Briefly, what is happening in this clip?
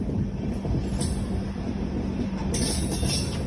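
Express passenger train running along the track, heard from an open coach door.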